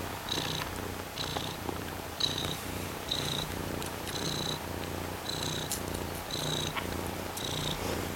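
Ragdoll mother cat purring softly while nursing her kittens. The purr swells and fades about once a second with her breathing.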